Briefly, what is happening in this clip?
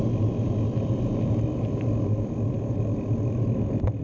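Steady wind rumble on a handlebar-mounted GoPro's microphone, with tyre noise from a bicycle rolling along a paved street.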